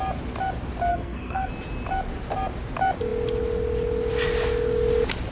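Touch-tone telephone being dialled: about seven short keypad tones in quick succession. A little past halfway a steady ringing tone on the line follows as the call rings through; it breaks off briefly near the end and starts again.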